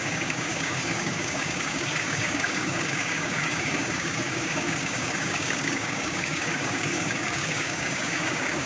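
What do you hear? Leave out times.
Mountain river rushing over boulders in small cascades and waterfalls: a steady, dense rush of water.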